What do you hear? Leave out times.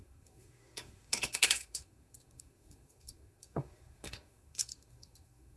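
LEGO bricks and plates clicking as they are handled and pressed together by hand: irregular sharp plastic clicks, some in quick clusters.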